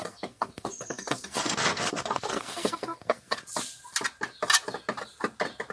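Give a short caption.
A small flock of hens pecking and scratching at a dirt floor, with many quick ticks and rustles and now and then a soft call.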